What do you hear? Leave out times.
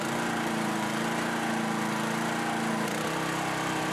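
Gas engine of a Hot Boss 4000 PSI hot water pressure washer running steadily.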